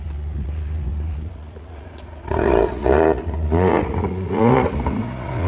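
A 2019 Ford Mustang's 2.3-litre EcoBoost turbo four-cylinder running through its active exhaust in normal mode. It idles, then is blipped about four times quickly from a couple of seconds in, each rev rising and falling, and drops back to a deep low drone.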